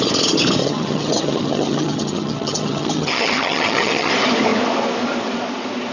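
A field of 500cc motocross bikes revving together on the start line, a dense wall of engine noise. About three seconds in the sound changes abruptly, and as the gate drops and the pack launches off the line it eases down slowly.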